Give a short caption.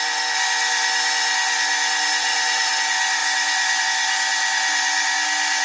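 Electric meat grinder with a sausage-stuffing tube running under load as filling is pushed through into the casing.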